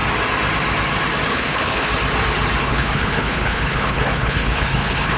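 Heavy engine idling steadily, a low, even pulsing, typical of the working plant on a crane-assisted tree removal.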